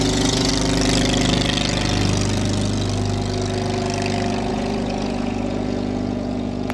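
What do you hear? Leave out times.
Half-VW two-cylinder engine of a Legal Eagle ultralight running as the aircraft taxis.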